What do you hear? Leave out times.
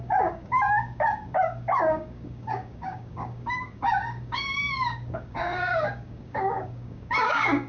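Young puppies whining and yelping: many short, high calls in quick succession, some rising and falling in pitch.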